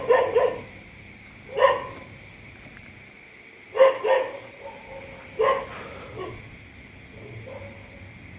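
Dog barking in short bouts: three quick barks, then single barks and a pair spaced a couple of seconds apart, fainter toward the end.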